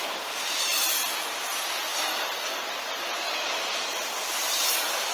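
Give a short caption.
CSX freight train of autorack cars rolling past close by: a loud, steady rush and rattle of steel wheels on the rails, with a faint high wheel squeal now and then.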